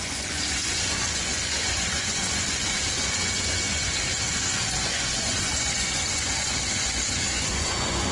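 Onion, tomato and brinjal pieces sizzling steadily in oil in a clay pot over a wood fire, with a few faint pops.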